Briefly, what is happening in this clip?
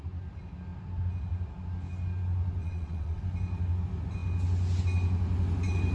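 Canadian National freight train's diesel locomotives approaching and passing close by, a deep engine rumble growing louder as they near.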